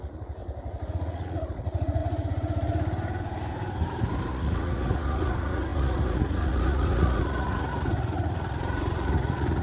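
Motorcycle engine running while riding along a narrow dirt path, its note rising and falling with the throttle.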